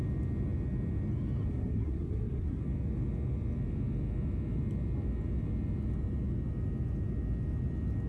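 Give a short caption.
Airliner jet-engine and airflow noise heard from inside the cabin: a loud, steady rumble that holds even throughout.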